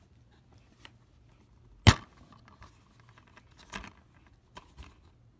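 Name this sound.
shrink wrap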